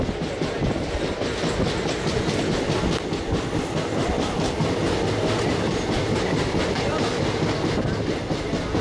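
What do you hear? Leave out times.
Passenger train coaches running at speed on Indian Railways track: a steady wheel-and-rail rumble with a rapid clickety-clack of wheels over rail joints.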